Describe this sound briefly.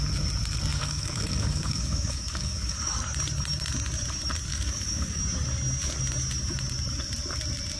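Wood fire crackling under a cooking pot.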